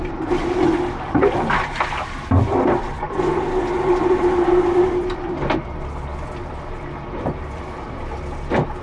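Water spraying from a handheld shower head into a plastic basin as it fills, with a steady hum in stretches. Several knocks and splashes come through, the loudest about two and a half seconds in.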